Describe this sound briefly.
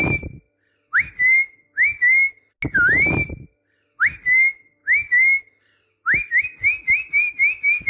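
A person whistling a repeated drill of short phrases for parrots to copy. First come quick runs of two to six short chirps that each flick upward.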